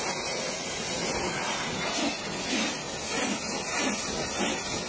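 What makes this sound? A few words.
pressure washer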